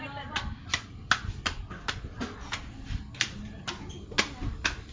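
Footsteps on a hard floor or stairs: sharp, irregular clicks at about three a second, over a low rumble from the phone being carried.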